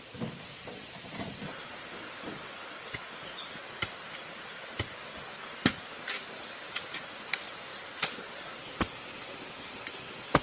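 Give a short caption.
Chopping with a blade: scattered sharp knocks.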